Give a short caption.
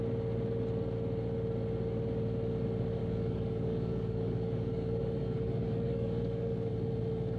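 Bulldozer diesel engine running steadily while clearing topsoil.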